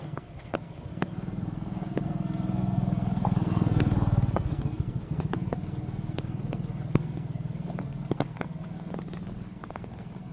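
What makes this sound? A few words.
vehicle engine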